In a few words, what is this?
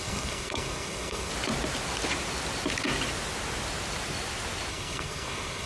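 utensils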